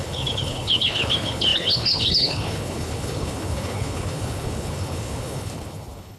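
A songbird sings one short phrase of quick, high warbling notes and trills over a steady low background rumble. The sound fades out to silence near the end.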